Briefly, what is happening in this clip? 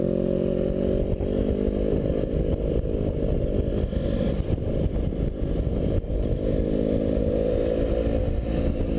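BMW 650GS motorcycle engine under way, heard from on board, its revs rising and falling again and again as the throttle is opened and closed, over a steady low wind rumble.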